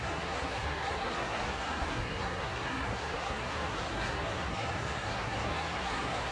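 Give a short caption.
Reading & Northern diesel locomotive running at low speed, a steady rumbling drone with no distinct knocks or horn.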